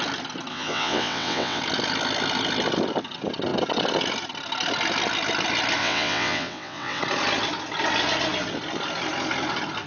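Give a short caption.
1980 Camaro Z28's 305 cubic-inch V8 running loud through open headers with no mufflers, revved up and down repeatedly with short drops off the throttle.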